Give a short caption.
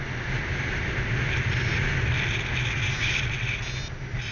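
Wind rushing over the camera microphone during a paraglider flight, with a low rumble throughout.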